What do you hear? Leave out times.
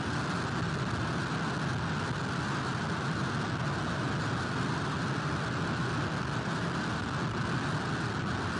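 Storm wind and heavy breaking surf picked up by an outdoor pier camera's microphone: a loud, steady rush of noise with no letup.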